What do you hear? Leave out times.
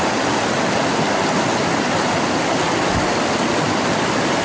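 Mountain stream rushing over rocks in a small cascade: a steady, unbroken rush of water.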